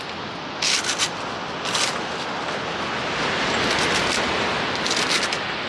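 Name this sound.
ocean waves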